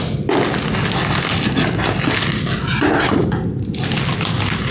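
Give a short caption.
Corrugated cardboard shipping box being opened by hand: flaps rubbing and scraping, with several sharp snaps of the cardboard.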